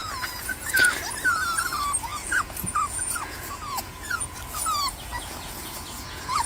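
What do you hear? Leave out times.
Young Miniature American Shepherd puppies whimpering and yipping in many short, high squeaks scattered throughout.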